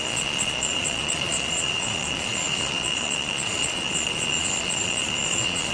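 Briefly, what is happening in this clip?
Night insect chorus of crickets: a steady high-pitched trill without a break.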